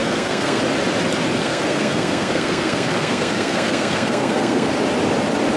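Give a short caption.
Steady rushing noise throughout.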